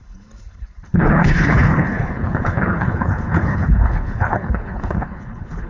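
Incendiary munition bursting: a sudden loud blast a little over half a second in, then a dense crackling rumble full of sharp pops and cracks that slowly fades.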